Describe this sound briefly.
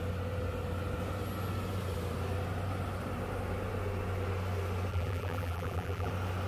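Heavy diesel earthmoving machine running steadily under load.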